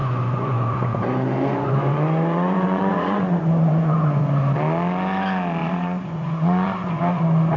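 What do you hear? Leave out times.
Formula Ford single-seater's engine revving hard and lifting off again and again as the car accelerates and brakes between slalom cones.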